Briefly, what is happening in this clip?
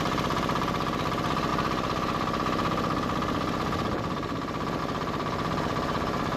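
Engine of a small wooden passenger boat running steadily, heard from on board.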